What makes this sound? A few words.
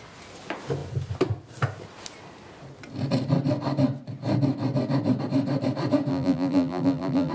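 hand saw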